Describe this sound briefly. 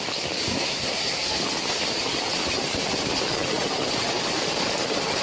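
Heavy rain falling steadily on roofs, leaves and wet ground, with water streaming off the roof edges: an even, unbroken rush with a few sharp drips.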